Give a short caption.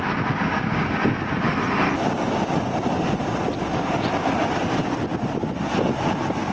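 Jet airliner engines running as an Airbus A320 taxis, heard through strong wind on the microphone: a steady, dense rush with no clear tone.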